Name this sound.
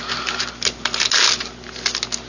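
booster packs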